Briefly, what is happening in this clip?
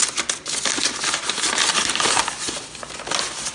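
Brown paper parcel wrapping being cut and torn open along its side.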